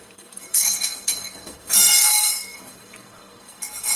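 Flaps of a large cardboard shipping box being pulled open. There is a short sharp scrape about three-quarters of a second in, then a louder scrape of cardboard rubbing on cardboard with a squeaky ring at about two seconds.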